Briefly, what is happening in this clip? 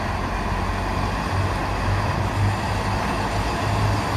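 Siemens Desiro diesel multiple unit passing, its underfloor diesel engines running with a low steady drone.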